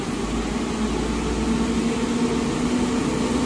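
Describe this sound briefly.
Electric multiple unit 36WEhd-001 drawing into the station, its running noise and hum growing louder.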